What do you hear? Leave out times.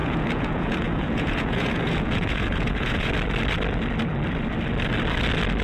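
Steady engine and road noise of a car driving, heard from inside the cabin through the dashcam microphone.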